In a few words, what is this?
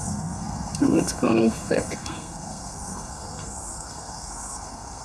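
insect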